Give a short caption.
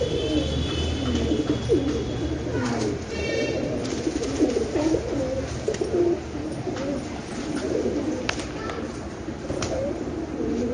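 A flock of domestic pigeons cooing in a dense, overlapping chorus, with a few wing flaps and clicks.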